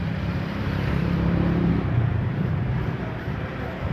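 A motor vehicle engine running steadily: a low, even hum with a rough noise over it.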